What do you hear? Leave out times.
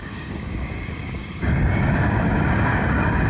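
Bombardier Global Express business jet's twin Rolls-Royce BR710 turbofans spooling up with a rising whine.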